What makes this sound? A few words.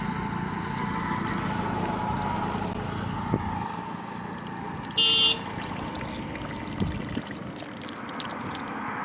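horn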